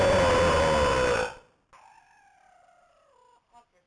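A person's scream, loud enough to overload the microphone, lasting about a second and a half, then a quieter wail that falls in pitch.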